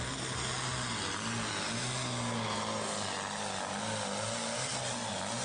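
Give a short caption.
Diesel engine of a pulling tractor at full throttle, dragging a weight-transfer sled.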